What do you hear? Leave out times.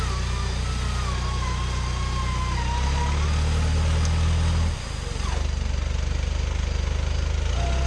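Off-road 4x4 pickup engine running at crawling speed with a wavering mechanical whine that rises and falls with it.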